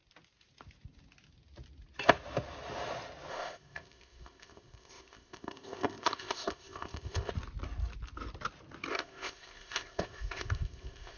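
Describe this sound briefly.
Foil MRE retort pouch crinkling and rustling in gloved hands as creamy spinach fettuccine is squeezed out into a plastic tray.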